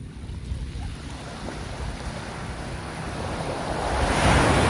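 Small sea waves washing onto the beach, growing louder as one wave breaks at the shoreline near the end, with low wind rumble on the microphone throughout.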